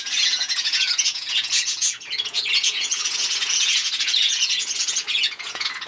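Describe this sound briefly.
Budgerigars chirping and chattering without a break, a dense run of high chirps and squawks.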